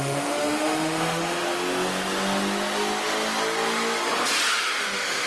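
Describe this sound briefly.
A Ford Escort's four-cylinder engine pulling at full throttle on a chassis dyno.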